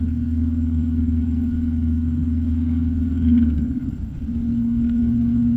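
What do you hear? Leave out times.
Car engine and tyre noise heard inside the cabin while driving.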